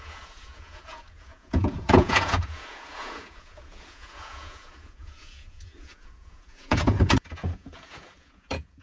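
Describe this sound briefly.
A few knocks and scrapes of wooden boards.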